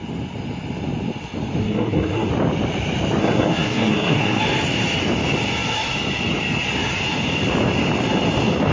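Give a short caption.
A freight train of tank wagons running past close by.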